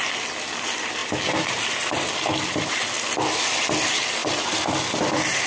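Chicken pieces sizzling in oil in a pan while a wooden spatula stirs them. From about a second in, the spatula knocks and scrapes against the pan about twice a second over the steady sizzle.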